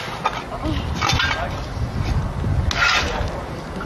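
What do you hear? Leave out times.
A shovel working soil in short, separate strokes, scraping and scooping dirt back into a tree-planting hole, with a few sharp clicks of the metal blade.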